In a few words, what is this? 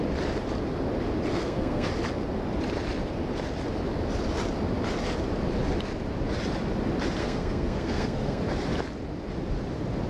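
footsteps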